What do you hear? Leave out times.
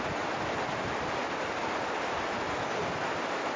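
Water of a mountain stream, the Nippara River, rushing steadily over rocks, with no change in its sound.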